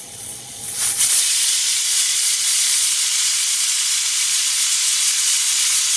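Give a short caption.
Stovetop pressure cooker's first whistle: steam hissing out past the weighted valve.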